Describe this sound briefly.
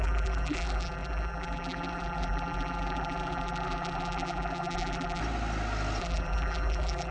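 Caterpillar tracked excavator's diesel engine running steadily while it digs and lifts sandy soil, with a few short sharp knocks along the way.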